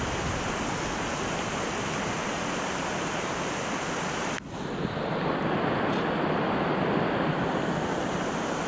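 Steady rushing of the Makino River, a rocky forest river in rain, as an even hiss. A single sharp click comes about four and a half seconds in, after which the hiss is less bright.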